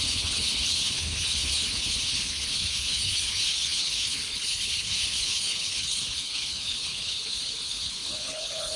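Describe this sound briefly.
Evening street ambience: low rumble of passing cars under a steady, high-pitched hiss.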